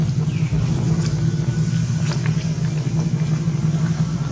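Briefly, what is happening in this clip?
A steady low rumble throughout.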